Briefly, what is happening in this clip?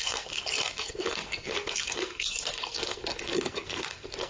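Chewing tanghulu, fruit coated in a hard, glassy sugar shell: dense, irregular crunching and cracking of the candy shell.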